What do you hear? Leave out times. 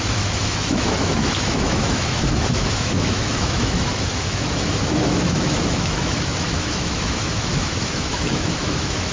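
Steady heavy rain falling, with low rolls of thunder that swell and fade several times.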